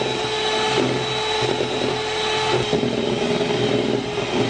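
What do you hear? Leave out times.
Electric hand mixer beating egg whites into stiff peaks, its motor whining steadily with the beaters churning in the bowl.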